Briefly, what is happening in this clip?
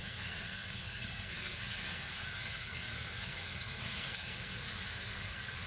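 Outdoor ambience: a steady low rumble and hiss.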